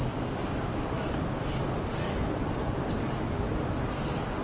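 Steady rumbling wind and road noise from riding a bicycle, buffeting the microphone, with city street sound behind it.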